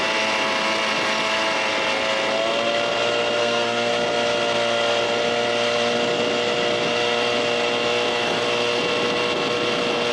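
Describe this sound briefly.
Johnson outboard motor running steadily at high revs.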